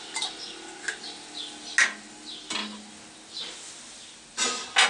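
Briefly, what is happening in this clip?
Glass and plastic bottles clinking and knocking on a counter as they are handled: a series of separate sharp clinks.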